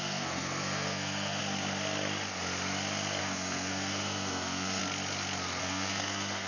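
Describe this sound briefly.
2006 Yamaha Kodiak 450 ATV's single-cylinder engine running under heavy load while its tyres churn in deep, sticky mud as the quad sits bogged down.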